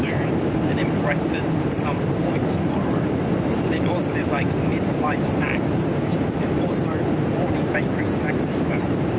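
Steady low rumble of cabin noise in a Boeing 787-9 airliner in flight: engine and airflow noise heard from a seat inside the cabin.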